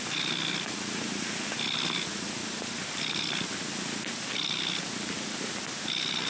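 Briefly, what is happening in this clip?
Domestic cat purring steadily and faintly.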